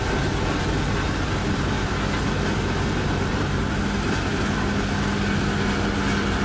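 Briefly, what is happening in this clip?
Diesel engine of a HAMM 3410 single-drum road roller running steadily as it drives over a gravel road base, a loud, even engine drone.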